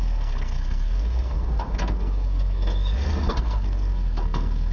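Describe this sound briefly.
Tow truck engine running steadily.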